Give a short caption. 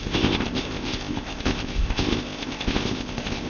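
Dog sled running along an icy, packed snow trail: the runners scrape and hiss over the snow, with frequent sharp clicks and knocks from the sled rattling over the bumps.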